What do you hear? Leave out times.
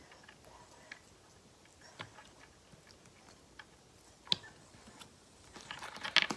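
Homemade slime being stretched and pulled apart by hand close to the microphone, giving scattered wet clicks and crackles.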